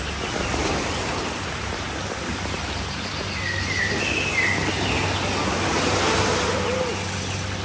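Steady outdoor ambient noise with a few short bird chirps about three and a half to four and a half seconds in.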